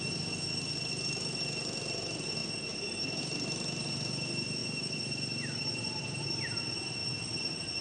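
Steady high-pitched insect drone, a single unbroken tone. Two short, falling chirps come a little after halfway.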